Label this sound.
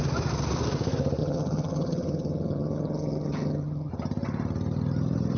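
motorcycle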